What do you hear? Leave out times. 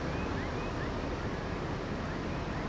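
Road traffic.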